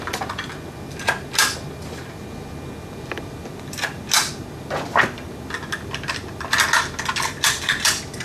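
Irregular sharp clicks and snaps of a desk stapler being opened and worked by hand, coming thicker near the end.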